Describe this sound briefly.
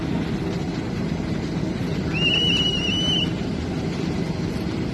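Regional electric train standing at a platform, its onboard equipment giving a steady low hum.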